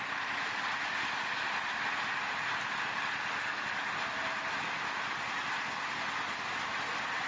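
Heavy rain pouring down, a loud steady hiss with no breaks.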